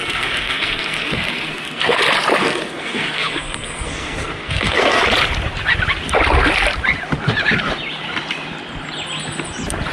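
Water splashing in three surges, about one and a half, four and a half and six seconds in, over a steady hiss of moving water.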